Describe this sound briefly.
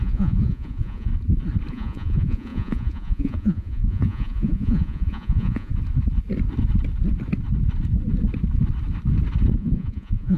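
Mountain bike clattering over a rough stone track: a dense, irregular run of low knocks and rumble from the tyres striking rock and the bike shaking over it.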